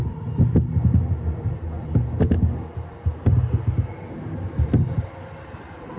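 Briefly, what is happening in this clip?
JR East E531 series electric train running at speed, heard from inside a passenger car: a heavy wheel-on-rail rumble that swells and fades, broken by sharp clacks as the wheels cross rail joints and points, over a steady hum from the traction equipment.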